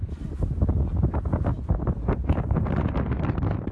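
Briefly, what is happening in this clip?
Strong wind buffeting the microphone, a loud rumble that rises and falls with the gusts.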